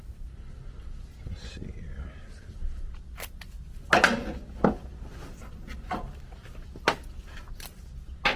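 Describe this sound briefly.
Irregular metallic clanks, knocks and rattles of a sheet-metal blower housing, cabinet panels and hand tools being handled, coming in clusters with short lulls between them.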